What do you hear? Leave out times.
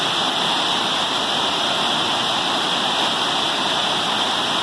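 Water rushing steadily over a tiered cascade waterfall.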